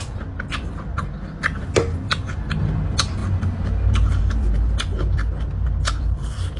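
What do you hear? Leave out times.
Close-up eating sounds: irregular sharp clicks of chewing and mouth noises as fried catfish and fresh vegetables are eaten by hand.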